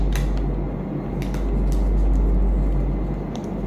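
Low steady rumble of room noise, with a few faint clicks and taps as a small packaged item is handled.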